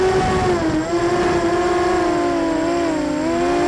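Emax Nighthawk 250 quadcopter's brushless motors and propellers whining steadily in flight, the pitch wavering a little as the throttle changes, with the motors' tones drifting slightly apart and back together.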